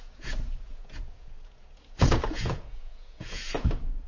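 Dull thunks and knocks, the loudest about two seconds in, as a 4-gauge power wire is pulled through the rubber firewall grommet of a car.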